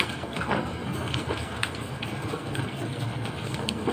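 A handheld stapler snapping shut on copied pages twice near the start, then paper being shuffled and handled with a few lighter clicks, over the steady mechanical running of a photocopier.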